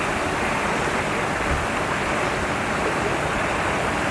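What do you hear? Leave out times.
Steady rushing of strong wind, an even noise that holds at one level throughout.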